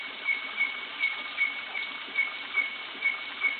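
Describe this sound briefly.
An animal calling at night.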